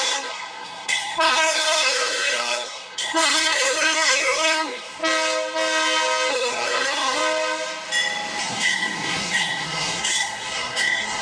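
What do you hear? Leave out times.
BNSF diesel locomotive's air horn sounding a chord of several notes in a repeated series of long and short blasts as the freight train approaches.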